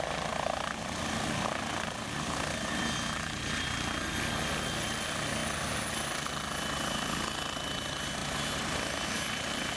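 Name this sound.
helicopter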